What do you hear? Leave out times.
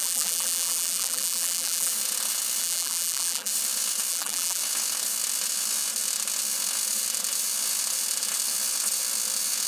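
Wire-feed welder's arc running in one long continuous weld on steel.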